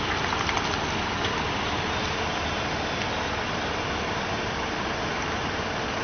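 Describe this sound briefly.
Steady outdoor background noise of road traffic.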